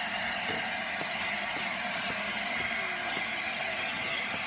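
LNER A4 Pacific steam locomotive 60009 standing with steam escaping, a loud, steady hiss.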